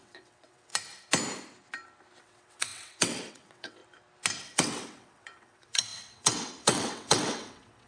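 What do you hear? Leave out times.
Hammer striking a steel socket set on the outer race of a new sealed wheel bearing, driving it into the ATV's cast steering knuckle.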